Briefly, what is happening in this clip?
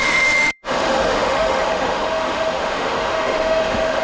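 A small motor running steadily with a high whine over a rushing noise.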